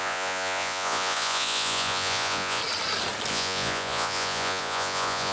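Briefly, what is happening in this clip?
A train running by.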